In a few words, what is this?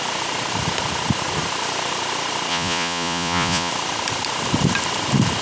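camera noise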